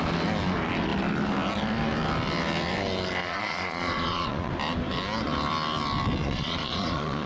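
Several vintage motocross bikes racing, their engines revving and overlapping, rising and falling in pitch.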